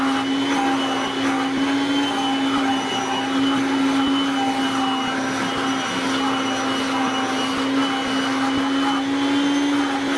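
A small electric motor running steadily: a constant hum over an even hiss of air.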